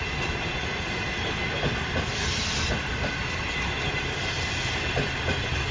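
A train running past on the rails: a steady rumble of wheels with a few faint clicks, and a brief hiss about two and a half seconds in.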